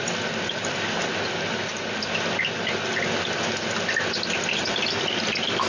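Corn fritter batter deep-frying in a pan of hot oil: a steady sizzle with many small, scattered pops and crackles.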